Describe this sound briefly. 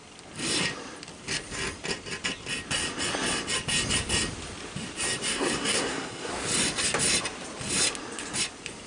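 Fine needle file rasping on a small brass slip-eccentric cam clamped in a bench vice, in quick short strokes, cleaning up the edges of a hacksawn opening.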